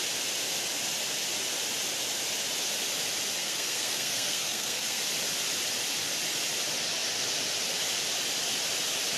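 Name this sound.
river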